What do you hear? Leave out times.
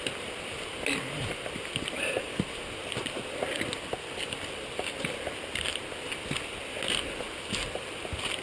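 Hikers' footsteps and trekking-pole tips striking a rocky trail: irregular scuffs, knocks and clicks.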